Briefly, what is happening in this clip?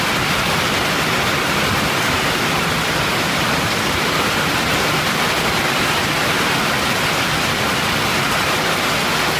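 Steady rain falling during a thunderstorm, an even hiss.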